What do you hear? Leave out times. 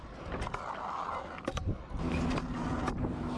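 Stunt scooter rolling over a concrete skatepark. The wheels make a continuous rough rumble, with repeated sharp knocks and clacks as it rides over transitions and lands.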